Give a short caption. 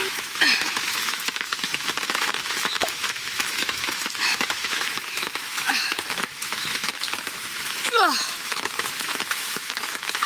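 Rain pattering steadily on a tarp overhead, a dense even patter of light drops.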